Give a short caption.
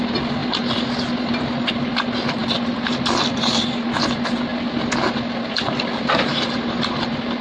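Close-up eating sounds: wet chewing and lip-smacking, with many short irregular clicks as fingers work rice and food on a metal plate, over a steady low hum.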